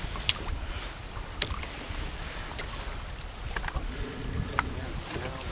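Choppy lake water lapping against a small boat's hull, with a low rumble of wind on the microphone and scattered sharp ticks and knocks.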